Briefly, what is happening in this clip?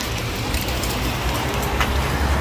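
Road traffic noise, with cars passing on a town street and a steady low rumble.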